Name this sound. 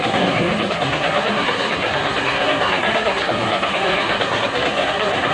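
steam tractor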